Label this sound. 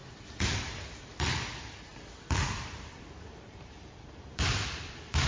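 basketball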